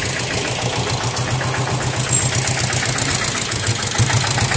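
A vehicle engine idling with a steady, even chugging beat, a little louder near the end.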